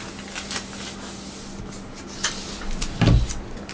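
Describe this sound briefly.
Light, scattered clicking of typing on a computer keyboard.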